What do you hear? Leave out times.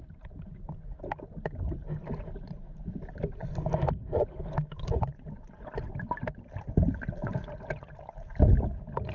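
Shallow seawater sloshing and splashing against a small fishing boat's hull, with irregular knocks and clatters close by.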